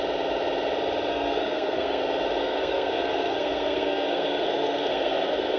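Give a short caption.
Radio-controlled Bobcat compact track loader model working, with a steady mechanical whine from its motors as it lifts a loaded bucket.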